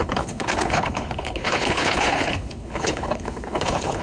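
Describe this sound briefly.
Brown paper shopping bags rustling and crinkling as goods are packed into them, in irregular stops and starts with small knocks of items set down.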